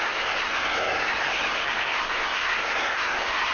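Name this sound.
applause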